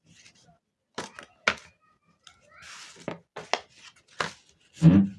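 Paper being folded and creased by hand on a wooden tabletop: scattered rustles and light taps, a short swish of paper sliding about halfway through, and a louder thump near the end.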